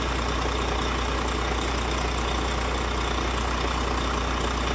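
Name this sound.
diesel engine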